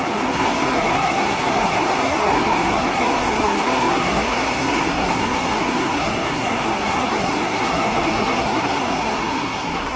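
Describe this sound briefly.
Freight train of open box wagons rolling past on the main line, a steady rumble and rattle of steel wheels on rail.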